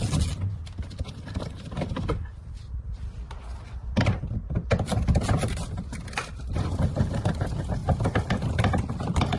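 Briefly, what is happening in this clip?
Hand ratchet on a long socket extension clicking rapidly as it unscrews a front bumper mounting bolt inside the wheel arch. The clicking runs in two spells.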